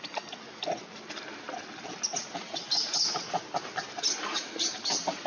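Macaques scuffling on dry leaf litter: a rapid run of short crackles and rustles mixed with brief high squeaks, loudest about two and a half seconds in.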